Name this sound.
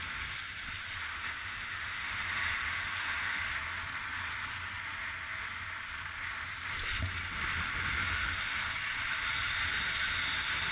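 wind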